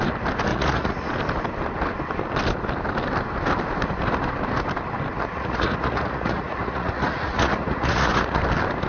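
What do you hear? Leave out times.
Wind rushing over the microphone of a camera mounted on a moving road bicycle: a steady buffeting noise with scattered small knocks.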